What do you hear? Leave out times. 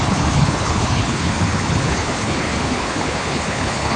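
Floodwater of a swollen river rushing and churning in a steady wash of noise.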